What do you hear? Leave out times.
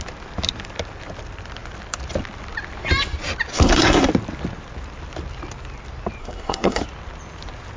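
Scattered knocks and clatters from handling scrap e-waste.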